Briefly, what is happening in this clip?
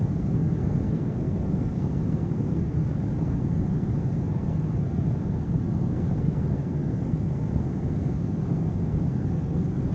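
Steady low drone of a Boeing 767-400ER airliner's engines and airflow.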